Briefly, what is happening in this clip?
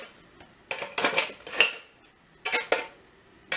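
Tin snips cutting down the thin sheet-metal housing of a recessed light can: irregular sharp metallic snips and clanks, the can rattling and ringing as the cut metal is bent and torn away.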